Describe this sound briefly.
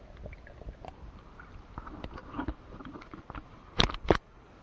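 Muffled underwater noise as a handheld action camera is held below the surface.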